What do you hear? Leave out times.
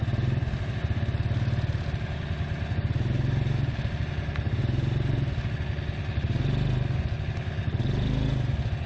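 Tractor's diesel engine running under load while it drags a rotary bund-forming implement through wet paddy mud.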